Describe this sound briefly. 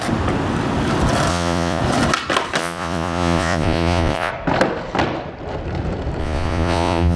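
Skateboard rolling over paved plaza tiles with a steady wheel noise.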